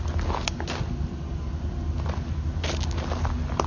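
Footsteps on concrete, a few light scuffs and clicks, over a steady low hum.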